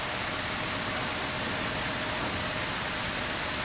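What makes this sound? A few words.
hiss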